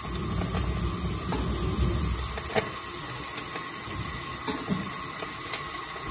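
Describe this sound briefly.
Steady hiss of a gas oven's lit top burner flame, with a couple of faint ticks.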